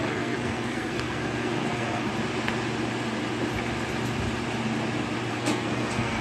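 Steady low machine hum, like a household fan or air-conditioning unit, with a single brief click near the end.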